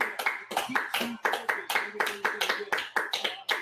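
Two people clapping their hands in a steady run of quick claps, about five a second, over TV commentary.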